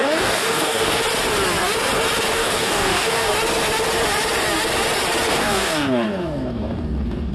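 Kawasaki ZX-10R's inline-four with an aftermarket slip-on exhaust being revved hard. The revs climb quickly and are held high, wavering slightly, for about six seconds, then drop back to a steady idle.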